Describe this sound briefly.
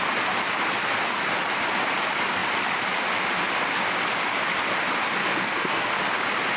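Waterfall pouring over rocks.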